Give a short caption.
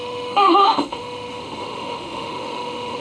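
Spirit box sweeping through radio stations.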